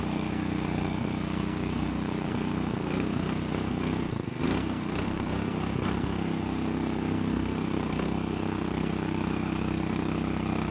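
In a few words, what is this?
water pump engine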